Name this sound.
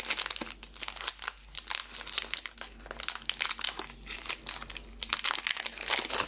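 candy wrapper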